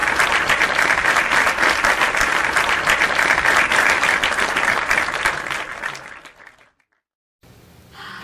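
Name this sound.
applause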